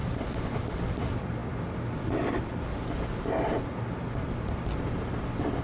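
Ballpoint pen writing on a sheet of paper: faint short scratching strokes, the clearest about two and a half and three and a half seconds in as the pen draws a circle around a word.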